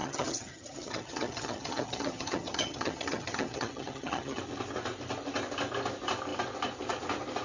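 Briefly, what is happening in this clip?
Meat grinder running steadily, its auger and cutting plate grinding chocolate candy bars, with a fast continuous rattle.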